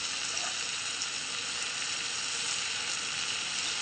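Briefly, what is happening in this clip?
Tire track eels sizzling on a hot stone slab over a wood fire, with a wet seasoning paste spooned over them.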